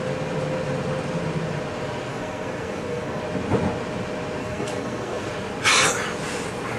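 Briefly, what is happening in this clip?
Passenger train running along the track, heard from the driver's cab: a steady rumble and hum with scattered sharp clicks from the wheels on the rails.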